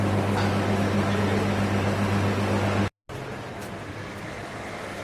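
City street noise carrying a strong, steady low engine hum. About three seconds in the sound cuts off for a moment, and quieter street ambience with little of the hum follows.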